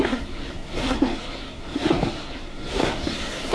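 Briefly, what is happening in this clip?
Hands massaging a person's back and hip through thin clothing: an irregular run of rubbing, brushing and rustling strokes.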